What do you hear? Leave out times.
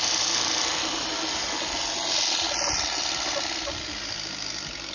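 Steady mechanical running noise, like a machine or engine, that gradually fades out.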